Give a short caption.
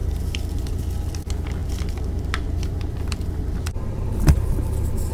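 Hands squeezing and crumbling soft blocks of gym chalk topped with starch and holi powder.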